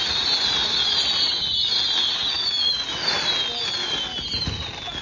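Aerial fireworks display: many whistling fireworks shrieking at once, their high pitch sliding slowly downward, over a constant crackle and fizz. A couple of low thuds come near the end as the volley tails off.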